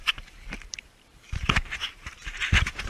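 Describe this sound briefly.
Footsteps on soggy wet grass and mud, with the knocks and rubbing of a body-worn camera, coming in uneven clumps.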